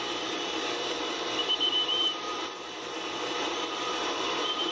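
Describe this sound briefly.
Small wood lathe running steadily while a wooden quail call is turned on it: the motor hum under the scraping rasp of a cutting tool and sandpaper held against the spinning wood.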